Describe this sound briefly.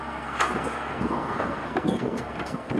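Sumitomo hydraulic excavator's diesel engine running steadily while it digs, with sharp metallic clanks from the bucket and boom linkage.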